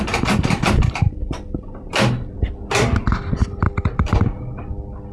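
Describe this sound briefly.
Reel-to-reel tape recorder's transport mechanism clicking and clattering as it is worked by hand.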